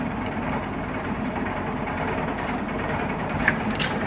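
Steady low room hum, with a single light tap about three and a half seconds in as drawing tools are handled on the paper.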